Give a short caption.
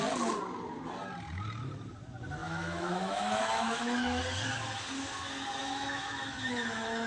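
Cars doing donuts.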